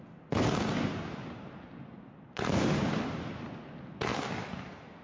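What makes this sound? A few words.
fireworks cake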